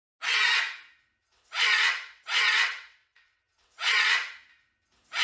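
Macaw giving five loud, harsh squawks at uneven intervals of about a second, each call fading out quickly.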